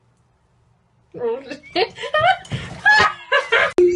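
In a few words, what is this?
laughter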